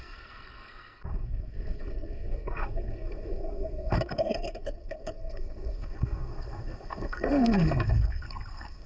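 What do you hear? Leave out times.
River water gurgling and rushing, with scattered sharp clicks and knocks.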